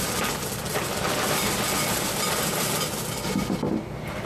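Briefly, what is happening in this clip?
Boo Berry cereal pouring from its box into a bowl.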